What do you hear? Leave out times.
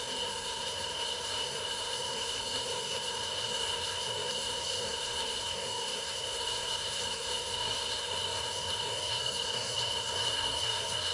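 TOTAL TACLI2001 20V cordless tyre inflator, a single-piston compressor, running steadily while pumping up a punctured car tyre. It is a constant mechanical drone with a steady whine that grows slightly louder as it goes.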